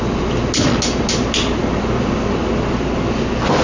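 Gas stove burner igniter clicking four times in quick succession, about four clicks a second, then a short louder burst near the end as the burner under the skillet lights, over a steady low hum.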